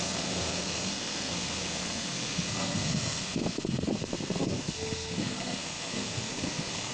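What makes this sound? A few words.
steam locomotive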